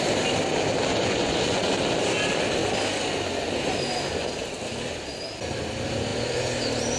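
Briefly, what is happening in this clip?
Honda Africa Twin XRV750's V-twin engine running through slow city traffic, heard from the bike, with wind rush swelling and easing as it speeds up and slows.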